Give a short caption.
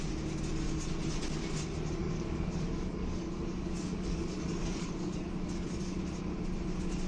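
Inside an Ikarus E94.53 bus under way: the diesel engine's steady drone mixed with road and tyre noise, with occasional short rattles from the cabin fittings.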